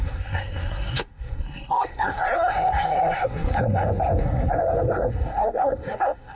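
Excited hunting dogs whining and yelping in high, wavering, rising-and-falling cries during the mink hunt. A single sharp crack comes about a second in.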